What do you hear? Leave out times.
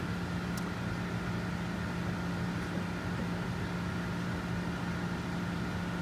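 Steady machine hum with a low drone and a fainter higher whine, unchanging throughout.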